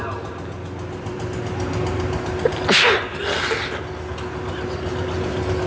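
A man's single short, sharp sob about halfway through, picked up close on a microphone, with a softer breathy sound just after. A steady low hum runs underneath.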